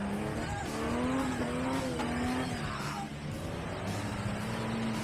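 Off-road Jeep's engine revving under load while rock crawling, rising in pitch, easing off about three and a half seconds in, then rising again.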